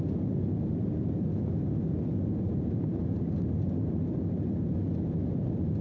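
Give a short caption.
Airliner engines spooling up to takeoff power, heard from inside the cabin.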